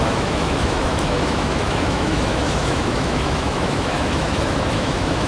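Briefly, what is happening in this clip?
Steady rain falling on wet decking and pavement.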